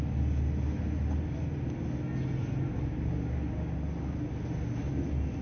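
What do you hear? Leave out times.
Hands stirring, scooping and rubbing loose dry cement powder in a metal basin, with faint light ticks from the powder, over a steady low rumble.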